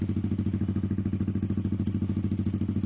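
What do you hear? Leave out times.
Yamaha MT-15's single-cylinder engine breathing through a Leo Vince slip-on exhaust with the dB killer removed, idling steadily.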